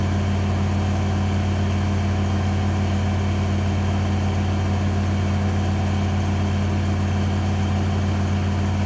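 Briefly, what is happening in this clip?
Zanussi ZWF844B3PW front-loading washing machine spinning its drum.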